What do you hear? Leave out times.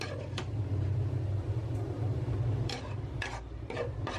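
A spatula scraping fried tofu, hotdog and onion out of a pan onto a plate, with a string of sharp clicks and taps against the plate. A steady low hum runs underneath.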